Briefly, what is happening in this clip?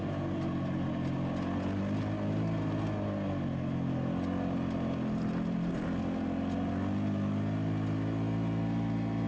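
Side-by-side UTV engine running while driving a dirt trail, heard from on board the vehicle.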